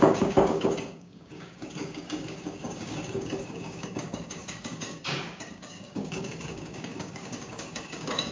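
Wire balloon whisk beating thick cream in a cut-glass bowl: rapid, steady clicking and scraping of the wires against the glass. There is a short pause about a second in.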